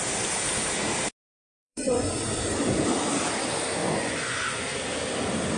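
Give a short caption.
Pressure washer spraying a jet of water onto the fins of a split-type air conditioner's outdoor condenser coil, washing off caked dirt: a loud, steady hiss of spray.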